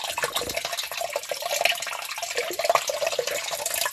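Rainwater streaming in through a small hole in the side of a sump pit basin and splashing into the water pooled in the pit, a steady trickling splash. The runoff from heavy rain is forcing its way into the pit.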